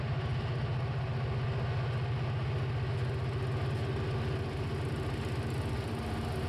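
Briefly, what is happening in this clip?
Lead EMD SD40-2 and SD60M diesel locomotives working under power, their two-stroke engines giving a steady low drone as they approach and pass.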